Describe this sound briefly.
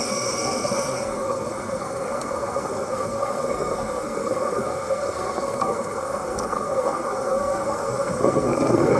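Muffled underwater sound of scuba breathing: a steady bubbling hiss from regulators and exhaled bubbles.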